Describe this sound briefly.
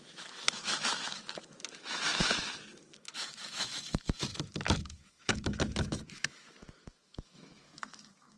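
A food pouch crinkling and rustling as dry cereal mix is shaken out of it into a plastic bowl, with scattered sharp clicks and taps.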